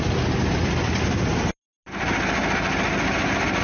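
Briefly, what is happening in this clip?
Ford 861 Powermaster tractor's four-cylinder engine running steadily, with a low hum.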